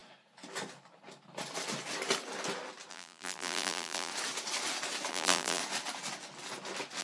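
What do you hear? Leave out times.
A cardboard cereal box being torn open by hand, with scattered rips and clicks.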